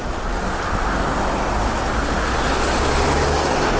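City road traffic heard from a moving bicycle, with wind rushing over the microphone. A low, steady engine hum sets in about two and a half seconds in.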